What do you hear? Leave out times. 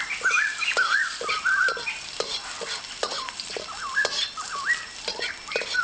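Birds chirping steadily throughout.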